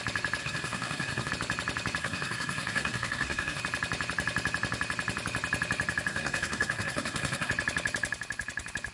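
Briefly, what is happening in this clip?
Belt-driven conversion of an oilless Ironton air compressor running. The pump makes a rapid pitter-patter clatter over a steady high whine.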